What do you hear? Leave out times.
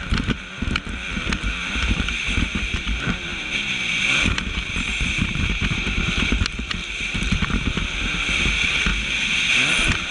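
Suzuki motocross bike engine revving up and down over and over at race pace, with frequent short knocks.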